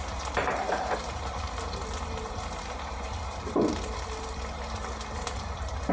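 Shredded carrots frying in hot oil in a wok, a steady sizzle, with a few brief louder sounds standing out about half a second in, about three and a half seconds in and near the end.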